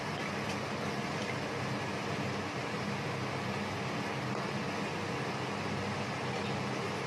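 Steady hum of an induction cooktop running, with a wooden spatula stirring curry in a pressure cooker and knocking against the pot a few times, a sharp knock about four seconds in and a louder one near the end.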